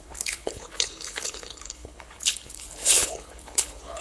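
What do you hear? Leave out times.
Close-miked eating of chicken curry with rice by hand: wet mouth smacks, chewing and bites in many short, sharp clicks, with the squish of fingers mixing rice into the curry.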